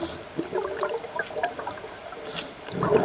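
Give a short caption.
Scuba diver breathing through a regulator underwater.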